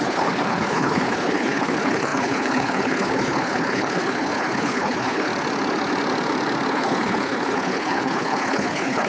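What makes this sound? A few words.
thresher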